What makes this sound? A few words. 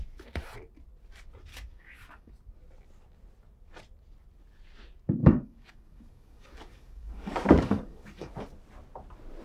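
door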